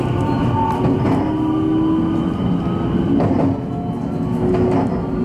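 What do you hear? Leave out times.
Electric multiple-unit train accelerating, its traction motors giving a slowly rising whine over the running rumble, with irregular clicks of the wheels over rail joints.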